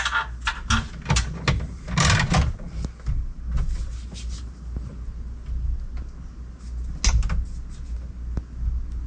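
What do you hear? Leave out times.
Hand tools and wires worked inside a metal electrical sub panel while a breaker is wired in: scattered clicks, scrapes and clunks against the steel box.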